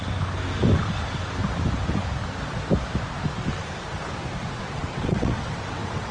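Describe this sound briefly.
Wind on the microphone, a low steady rumble with a few scattered knocks.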